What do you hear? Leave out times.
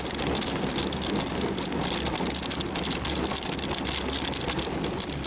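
Mountain bike being ridden along a damp woodland trail: steady crackle of tyres on the wet track with constant fine rattling from the bike.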